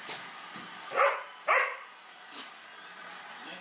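A labradoodle gives two barks about half a second apart while play-fighting with another labradoodle.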